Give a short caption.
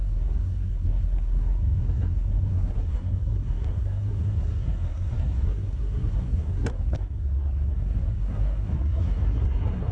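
Steady wind rumble on the microphone of a moving motorcycle, with motorcycle engine and road noise underneath.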